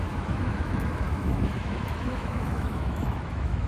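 Road traffic: cars driving through an intersection, a steady low rumble of engines and tyres, with wind buffeting the microphone.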